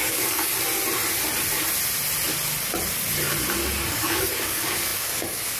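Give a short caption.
Masala paste sizzling in oil in a non-stick frying pan, with a metal spatula scraping and tapping against the pan again and again as it is stirred.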